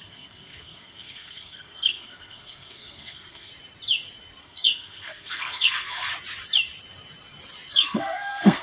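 A bird calling over and over, short faint chirps that fall in pitch, about one or two a second, with a few soft knocks and a brief lower call near the end.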